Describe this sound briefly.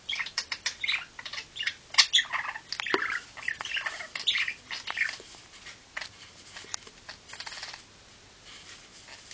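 Pet budgerigars chattering: a busy warble of short chirps, clicks and squawks.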